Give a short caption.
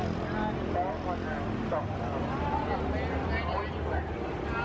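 Busy night-street ambience: several people's voices chattering indistinctly over the steady low hum of vehicle engines.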